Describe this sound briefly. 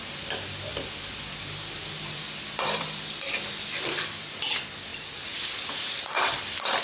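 Chicken pieces with onion and garlic sizzling in oil in a steel wok, while a metal spatula scrapes and clanks against the wok as they are stirred.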